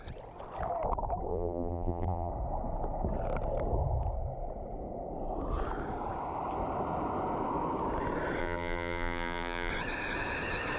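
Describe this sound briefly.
Pool water heard from underwater: muffled rushing and gurgling with faint wavering tones.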